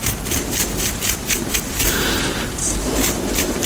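Plastic tail comb and long acrylic nails parting and picking through hair: a quiet run of crisp ticks, about four a second, then a softer scratchy stretch and a couple more ticks near the end.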